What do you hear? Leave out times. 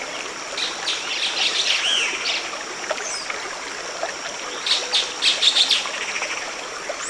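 A racket of many birds calling at once, an intense cacophony of chirps, rapid trills and short whistles, over the soft steady rush of a river running over stones.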